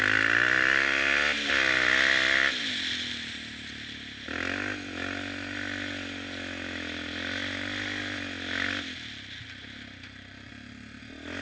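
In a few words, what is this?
ATV engine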